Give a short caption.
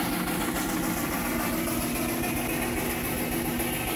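Frick 8x10 steam traction engine running steadily under belt, driving a sawmill, with a constant mechanical hum.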